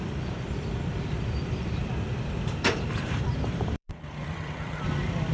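Steady low rumble of a running vehicle engine, with one sharp click about two and a half seconds in. The sound drops out for an instant about three and a half seconds in.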